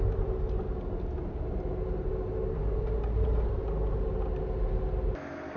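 Lada Niva driving steadily on a dry, sandy forest track, heard from inside the cabin: an even engine drone over a low rumble from the road. About five seconds in the sound cuts off abruptly to a quieter, steady hum.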